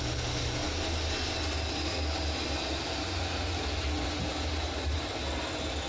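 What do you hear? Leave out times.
A workshop machine's electric motor coasting down after being switched off: a steady running hum whose high whine slowly falls in pitch while the whole sound gradually fades.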